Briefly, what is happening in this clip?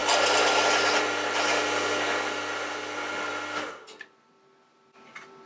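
Milling machine spindle running with a steady motor hum.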